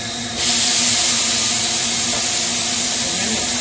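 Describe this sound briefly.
Thermoforming machine running with a steady hum.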